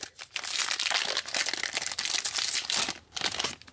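Foil Disney Lorcana booster pack wrapper crinkling and rustling as it is pulled open by hand. The crackling is dense for about three seconds and dies down near the end.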